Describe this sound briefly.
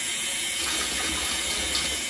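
Bathtub faucet running, a thin stream of water pouring into a shallow pool in the tub, with a few soft knocks.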